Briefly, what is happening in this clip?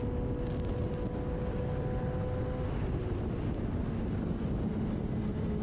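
Kawasaki Ninja ZX-10R inline-four engine running at road speed under heavy wind noise on the microphone.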